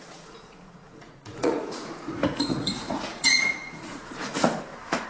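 Footsteps and knocks on a debris-strewn floor, starting about one and a half seconds in, with a few short ringing clinks near the middle.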